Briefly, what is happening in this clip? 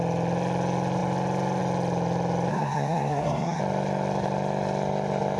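Twin-turbocharged 388 cubic inch LS V8 of a 1500 hp Camaro on the road, running steadily.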